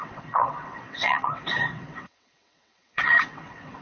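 Short, faint snatches of a person's voice, coming and going, with stretches of dead silence between them and one last brief burst near the end.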